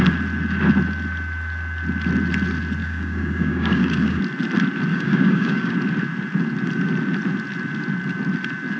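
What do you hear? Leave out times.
Strong gusting wind buffeting an outdoor nest-cam microphone.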